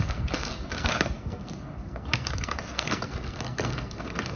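Irregular light clicks and rustles from small handling noises while food is being prepared.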